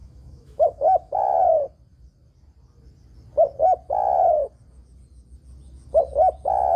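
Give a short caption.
Female spotted dove cooing.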